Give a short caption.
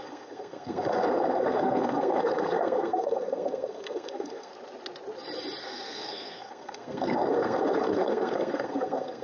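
A scuba diver breathing through an open-circuit regulator, heard underwater.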